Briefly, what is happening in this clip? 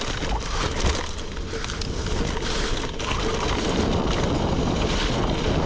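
Steady wind noise buffeting the microphone, with bicycle tyres crunching and rattling over loose gravel on a fast downhill ride.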